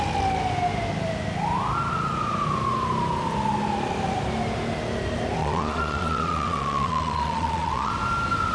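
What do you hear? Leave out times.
Emergency vehicle siren wailing over steady city traffic.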